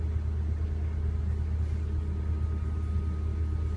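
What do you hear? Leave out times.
A steady low hum with a faint constant high whine above it, unchanging throughout, with a couple of faint ticks. It has none of the rise and fall of wind or the clatter of hail.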